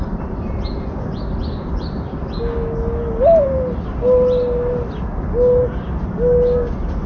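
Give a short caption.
A dove cooing in three groups of calls, each with one note that swings up sharply among short level coos.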